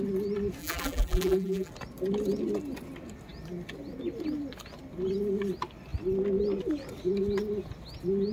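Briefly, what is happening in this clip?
Punjabi flying pigeons cooing over and over in a flock, short arched calls following one after another.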